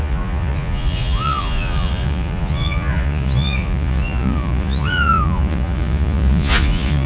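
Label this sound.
kitten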